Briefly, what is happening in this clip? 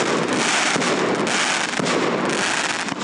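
Triplex TXB853 Future X fireworks cake, a 49-shot 30 mm battery, firing shot after shot in rapid succession, its launches and bursts running into an almost unbroken barrage.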